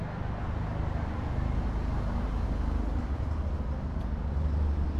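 City street traffic with a vehicle engine running close by, its low hum swelling about four seconds in.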